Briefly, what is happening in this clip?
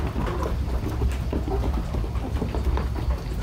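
A flock of chickens pecking and scratching at a feed trough and wet concrete: scattered light taps and clicks over a steady low rumble.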